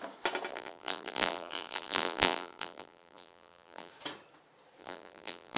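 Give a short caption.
Metal clanking and rattling of a galvanized cage trap being handled and set right next to the microphone, in several bursts of quick clicks with short pauses between.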